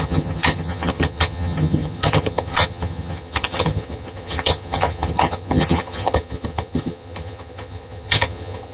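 Hand screwdriver turning a long screw into a laptop's plastic bottom case: irregular light clicks and ticks from the tip on the screw head and the screw in the plastic, with a few sharper clicks.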